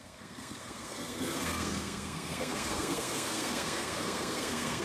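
A pack of go-karts running past close by, several kart engines at once, getting louder over the first two seconds as they approach and then staying loud as they go by.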